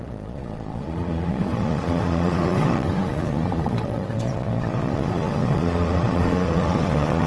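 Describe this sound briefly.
Running sound of a 1999 Nissan Diesel Space Runner (KC-RM211GAN) non-step bus under way.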